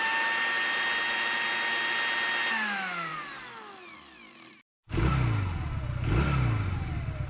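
Electric blender motor running with a steady high whine, then winding down with a falling pitch about three seconds in and dying away. After a brief gap, a passing motorcycle's engine revs, its pitch rising and falling several times.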